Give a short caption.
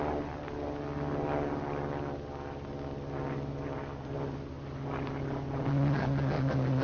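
Propeller aircraft engines droning: a steady pitched hum that swells and fades a little.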